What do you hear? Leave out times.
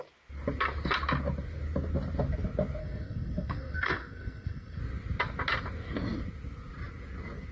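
Wooden hive frames clacking and knocking against a wooden swarm box as they are lifted out and handled: a run of sharp wooden clacks.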